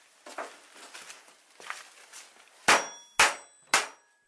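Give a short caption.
Hammer striking steel on a metal workbench: a few light knocks and taps.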